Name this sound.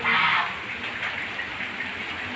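goose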